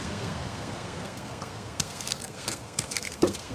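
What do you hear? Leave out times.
Open wood fire crackling, with scattered sharp pops and clicks over a steady hiss, and voices talking faintly in the background.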